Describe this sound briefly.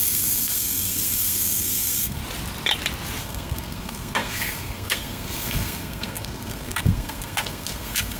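Bread toasting in a small frying pan on a compact gas camp stove.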